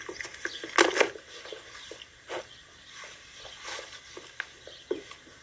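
A dog chewing and tearing at a whole rabbit carcass: irregular wet crunches and clicks, with the loudest burst of crunching about a second in.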